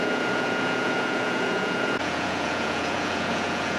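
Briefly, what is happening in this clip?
Boatyard travel lift running steadily, its engine and hydraulics giving several held whining tones that shift in pitch a few times, with a few sharp metallic clanks.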